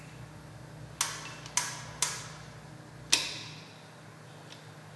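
Hand-chain hoist clicking four times at uneven intervals, about a second apart, as its hand chain is pulled to raise the load on a steel S-hook to about 800 pounds; the last click rings briefly.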